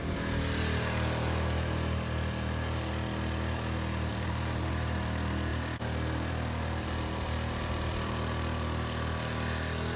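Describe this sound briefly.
Small boat's outboard motor running at a steady speed while underway, with water rushing along the hull.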